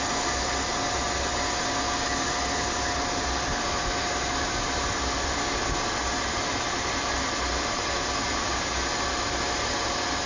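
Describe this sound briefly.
Belt grinder running steadily while an inlaid knife handle is ground against the belt over its contact wheel: an even rush of noise with a steady whine running through it.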